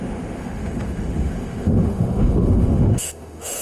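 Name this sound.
rumble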